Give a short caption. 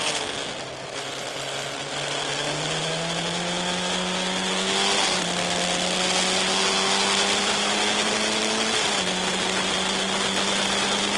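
Single-seater race car's engine at full racing speed, heard onboard.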